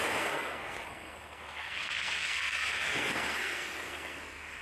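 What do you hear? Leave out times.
Storm surf breaking and washing up over a pebble beach, the noise surging and ebbing with each wave: two surges.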